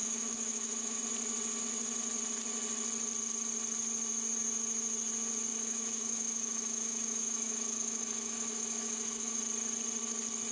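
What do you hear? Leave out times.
Metal lathe running under power while a brazed carbide tool turns down the outer diameter of a scaled metal workpiece: a steady motor hum with a high whine.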